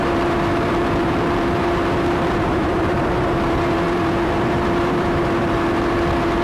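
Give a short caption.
Suzuki Hayabusa's inline-four engine holding steady high revs in sixth gear at very high speed, one constant drone, heard from on the bike with heavy wind rush over it.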